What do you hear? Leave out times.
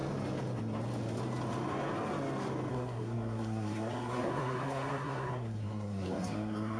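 Subaru Impreza WRX STi's turbocharged flat-four boxer engine heard from inside the cabin, driven hard at speed on a snowy rally stage.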